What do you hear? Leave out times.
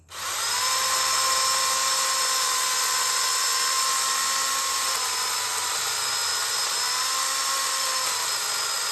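Sun Joe corded electric chainsaw running with a steady whine as it cuts into the base of a tree trunk.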